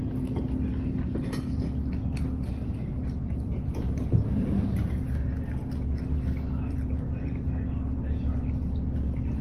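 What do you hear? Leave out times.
A steady low hum under occasional light clinks and knocks of metal pans and utensils.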